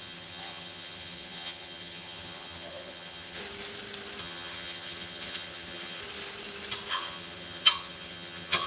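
Eggplant slices sizzling steadily as they fry on a flat griddle (tawa), with metal tongs clicking against the griddle now and then as the slices are turned; the sharpest click comes about seven and a half seconds in.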